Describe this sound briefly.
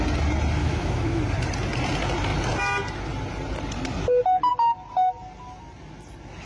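Street traffic noise from passing cars and motorcycles.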